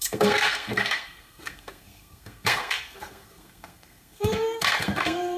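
Knife and fruit knocking on a wooden cutting board, with pieces of fruit dropped into an empty plastic Vitamix blender jar: a few sharp knocks in the first half. From about four seconds in, a child's voice hums in short held notes.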